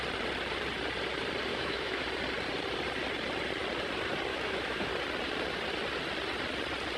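Heavy rain pouring steadily onto a paved road and parked vehicles, an even hiss with no breaks.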